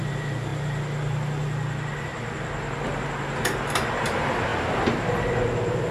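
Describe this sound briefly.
A portable mini table saw's metal body being slid and turned on a bench: a steady rumbling scrape.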